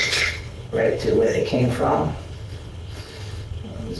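Metal hand tools and small bolt hardware clinking together a few times at the start, in short sharp clicks, during bike assembly.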